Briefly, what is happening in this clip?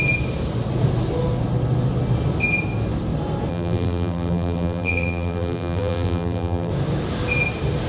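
Milled malt poured from a plastic bucket into the strike water of a stainless steel mash kettle.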